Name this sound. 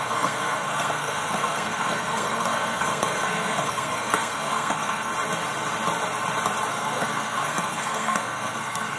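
applause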